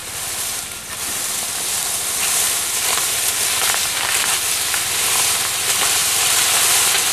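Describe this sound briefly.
Footsteps crunching and crackling through thick dry eucalyptus leaf litter, growing louder as the walker comes closer.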